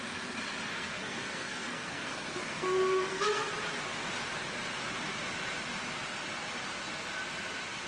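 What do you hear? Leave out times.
Steam locomotive hissing steam, with a short whistle in two toots.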